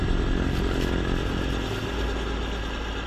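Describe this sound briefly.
Kubota B2650 compact tractor's diesel engine running with its front-mounted snowblower spinning.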